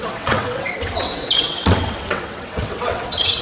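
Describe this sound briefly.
Futsal ball being kicked and bouncing on a wooden sports-hall court, a few sharp knocks echoing in the hall.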